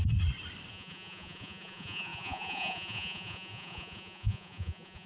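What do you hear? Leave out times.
Insects chirring steadily at two high pitches, with a few dull low thumps on the microphone.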